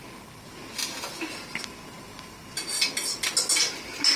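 Metal fork clinking and scraping against a stainless steel frying pan and a plate. A few light clicks come first, then a busier run of scrapes and clinks, with the two loudest clinks near the end.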